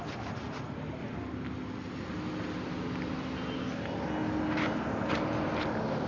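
A car engine running steadily: a low hum under a noisy rush that grows slowly louder, with a few light clicks a little past the middle.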